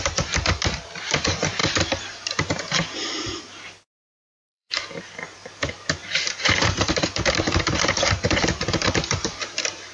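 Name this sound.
computer keyboard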